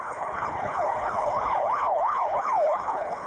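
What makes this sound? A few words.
siren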